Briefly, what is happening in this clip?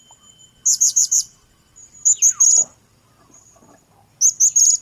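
Blue-crowned hanging parrot calling.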